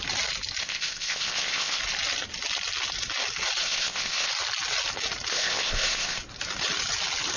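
Clear plastic bag crinkling and crackling as hands pull it open and off a squishy toy, with a single sharp click about five and a half seconds in.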